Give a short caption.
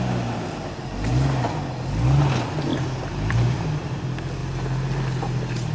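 Four-wheel-drive SUV engine revving up and down in short repeated bursts as it crawls over boulders.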